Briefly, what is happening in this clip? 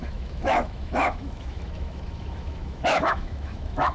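Small long-haired dog barking repeatedly: about twenty sharp, short barks in irregular clusters.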